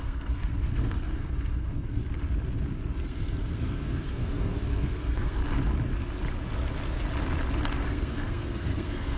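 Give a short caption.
Mountain bike tyres rolling fast over loose gravel on a descent, with steady wind rumble on the bike-mounted action camera's microphone and scattered clicks and rattles from stones and the bike.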